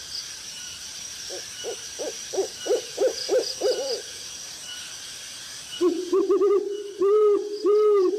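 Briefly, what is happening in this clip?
Owl calls.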